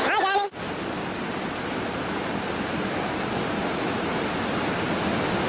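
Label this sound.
waterfall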